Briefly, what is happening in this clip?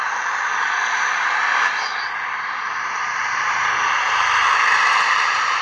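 Steady road and wind noise heard from inside a moving vehicle.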